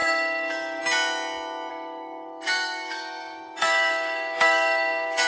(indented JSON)
{
  "title": "Pl. Max Lejeune, Abbeville, France - Carillon de la mairie d'Abbeville",
  "date": "2020-07-01 14:00:00",
  "description": "Abbeville (Somme)\nCarillon de l'Hôtel de ville\nRitournelles automatisées",
  "latitude": "50.11",
  "longitude": "1.83",
  "altitude": "9",
  "timezone": "Europe/Paris"
}